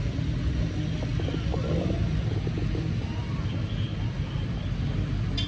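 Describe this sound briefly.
Sport motorcycle engines idling steadily at a drag strip start line, a low even rumble with no revving.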